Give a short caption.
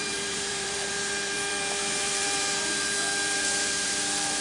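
CNC router spindle running with a fine engraving bit cutting into a fibreboard panel: a steady whine over rough cutting noise.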